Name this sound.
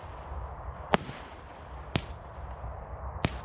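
firework cake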